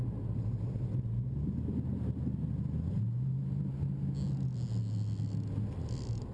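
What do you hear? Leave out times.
Boat motor running steadily under the fight.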